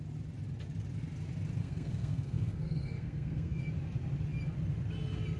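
Motorcycle riding through street traffic: a steady low engine and road rumble, with a few faint high tones from the traffic around it in the second half.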